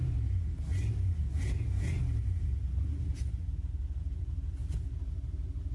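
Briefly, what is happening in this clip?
1968 Ford F-250's big-block V8 running cold with no choke, heard from inside the cab. It runs steadily for a stretch.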